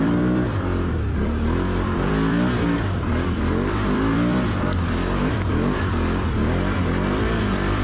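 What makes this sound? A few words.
ATV engine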